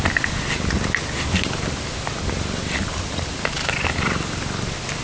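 A cat purring faintly, with a few soft clicks through it.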